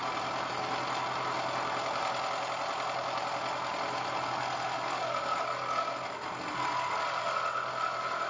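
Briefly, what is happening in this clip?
Sieg X2.7 mini mill milling steel bar with an end mill: a steady run of cutting noise over a low motor hum.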